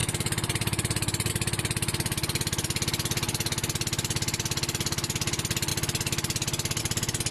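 Small boat engine running steadily at speed, with a fast, even pulsing beat; it cuts off abruptly near the end.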